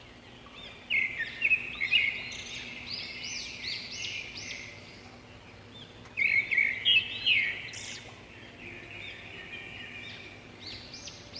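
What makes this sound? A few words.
bird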